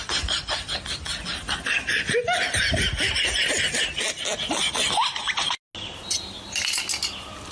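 Laughter, a quick, even ha-ha rhythm with wavering pitch, breaking off suddenly about five seconds in; after that a quieter stretch with a couple of sharp clicks.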